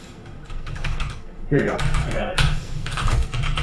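Typing on a computer keyboard: a run of quick keystroke clicks. A man's voice joins in about two seconds in, over the typing.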